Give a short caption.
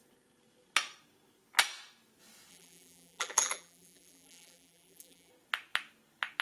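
Porcelain ink dishes and lids clinking and knocking as they are handled: a few separate knocks.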